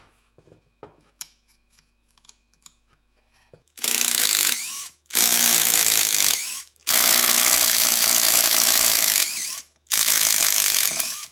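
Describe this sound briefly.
A power drill run in about ten trigger bursts.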